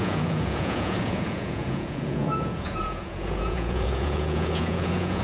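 Manitowoc 4600 dragline bucket being dragged through broken rock on its drag chains, scraping and clattering, with the machine's engine running under load. About halfway through the sound dips briefly, then the low engine note comes back stronger.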